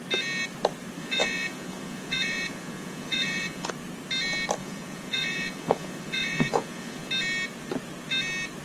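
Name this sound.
transmitter beeper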